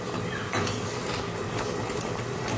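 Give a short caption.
Metal spatula stirring fish curry in a pan, scraping and knocking against the pan's sides.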